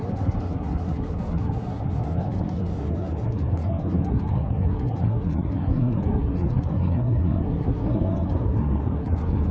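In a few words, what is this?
road noise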